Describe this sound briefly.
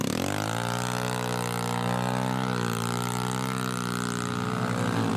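Motoland XR 250 enduro dirt bike's single-cylinder 250 cc engine revving up and down repeatedly as it rides through deep mud.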